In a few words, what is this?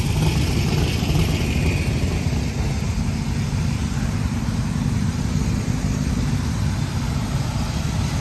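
car engine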